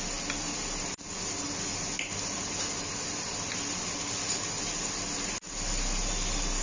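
Steady hiss with a few faint clicks of a metal spoon against a ceramic bowl as dry semolina, gram flour and curd are stirred together. The sound cuts out for an instant twice.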